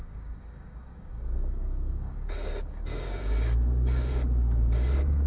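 Low rumble of a car's engine and tyres heard from inside the cabin as the car pulls away from a standstill, growing louder about a second in and again midway, with four short bursts of sound higher up in the middle.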